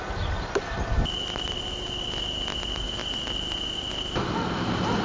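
Crickets trilling, a steady high-pitched chorus that starts about a second in after a single click, then drops to a fainter trill for the last second or so.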